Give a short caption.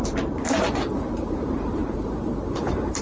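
Large cardboard shipping box being handled and opened by hand.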